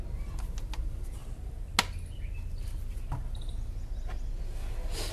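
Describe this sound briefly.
Turpentine oil being poured out of a bottle.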